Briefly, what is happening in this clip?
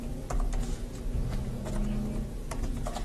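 Computer keyboard keys being typed in a faint, irregular run of light clicks as a password is entered, over a faint low hum.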